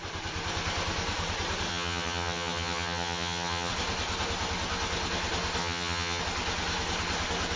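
A small engine running steadily at idle, with an even beat of about eleven pulses a second.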